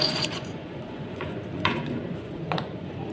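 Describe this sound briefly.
Walnut pieces being scattered by hand onto shahi tukray on a china plate.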